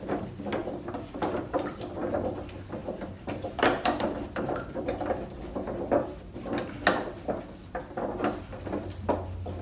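Wooden spoon stirring a water and glycerin mixture in a disposable aluminium foil pan: irregular scraping and knocking of the spoon against the thin foil, with the liquid swirling.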